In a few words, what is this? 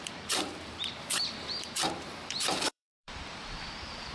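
fire starter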